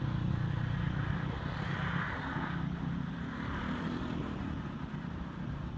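A motor vehicle's engine running with a steady low hum that slowly fades over the last few seconds.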